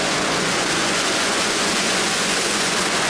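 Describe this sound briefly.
Borsig-built 2-8-2 Mikado steam locomotive 06 018 passing close with a freight train.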